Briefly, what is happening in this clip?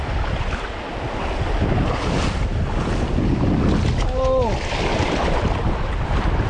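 Strong wind buffeting the microphone over the wash of surf on a rocky shore.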